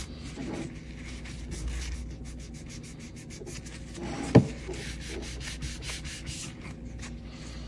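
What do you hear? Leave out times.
Paper towel wet with acetone rubbing back and forth over a pistol's metal slide, wiping the surplus nail polish off the filled engraving in quick, repeated strokes.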